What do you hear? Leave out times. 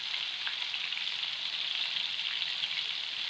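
Battered prawns deep-frying in a pan of hot oil: a steady crackling sizzle, with the pieces stirred and turned by a slotted spoon.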